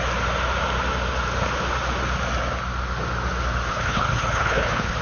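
Longtail boat engine running steadily at a low, even pitch, under a hiss of wind and surf.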